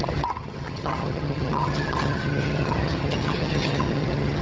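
Small rubber handball being hit by hand and bouncing off the concrete wall and court in a rally: about six sharp, irregularly spaced smacks. There is a short squeak of sneakers on the court about two seconds in.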